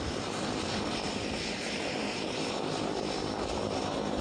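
Aircraft turbine engines running steadily: a broad rush of engine noise with a thin, steady high-pitched whine over it.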